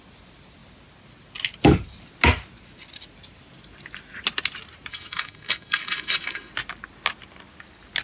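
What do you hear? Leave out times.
Light crackling and small clicks of folded paper cones being handled and pressed down by hand.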